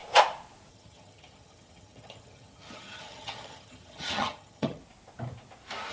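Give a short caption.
A hand tool scraping and rubbing on drywall during a touch-up of joint compound: irregular short strokes and sharp scrapes.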